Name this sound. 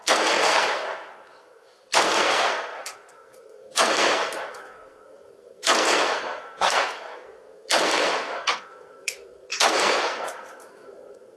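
rifle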